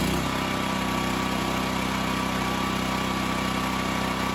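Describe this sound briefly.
Westinghouse portable generator's engine starting.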